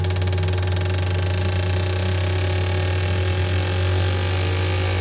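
Fuel injectors on an injector flow-test bench clicking rapidly and evenly as they are pulsed in a dynamic flow test, over the steady hum of the bench's pump. Near the end some tones begin to rise in pitch.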